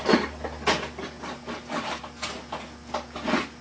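Irregular light clicks, knocks and scrapes of small objects being handled, over a steady low hum.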